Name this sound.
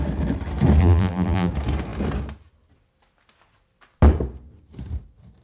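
stone holder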